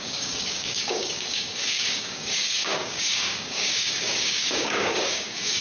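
Brisk scrubbing of a wet wall, a swish about every two-thirds of a second, with a few heavier scrapes or splashes of water among them.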